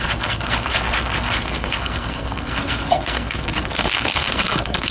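Foil-lined Maggi soup-mix sachet crinkling as it is tipped and shaken over a pot of simmering soup, loudest in a cluster of crackles from about three and a half seconds in; the soup bubbles softly underneath.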